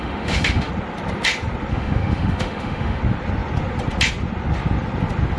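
Kitchen knife dicing a red onion on a plastic cutting board: about six sharp, irregularly spaced taps of the blade on the board, over a steady low rumble.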